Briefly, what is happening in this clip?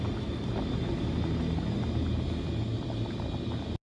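A steel pot of pork and pickled-cabbage sour soup bubbling at a boil, a steady crackling simmer over a low hum.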